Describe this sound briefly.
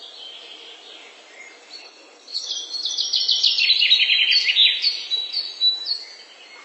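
A songbird singing in phrases.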